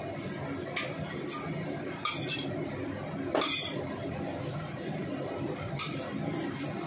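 Metal spatula and dishes clinking against a steel wok: four sharp clinks a second or more apart, the loudest about three and a half seconds in, over a steady background hiss.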